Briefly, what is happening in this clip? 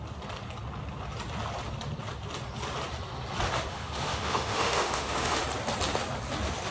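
Low wind rumble on the microphone.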